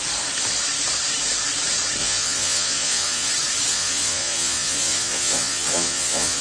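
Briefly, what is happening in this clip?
Gloved hands pressing and sliding on wet black clay spinning on a pottery wheel while it is being centered.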